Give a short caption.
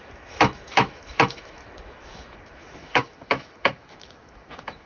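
Kitchen knife slicing button mushrooms on a wooden cutting board.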